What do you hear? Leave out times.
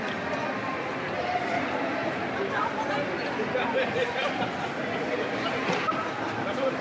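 Bumper plates and barbell collars clanking and knocking as loaders change the weight on a competition barbell: a few sharp knocks.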